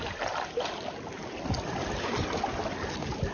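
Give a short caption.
Sea water lapping and sloshing against the breakwater blocks.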